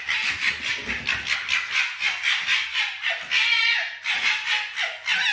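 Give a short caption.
Fox gekkering.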